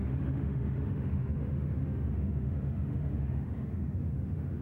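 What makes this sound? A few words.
rumble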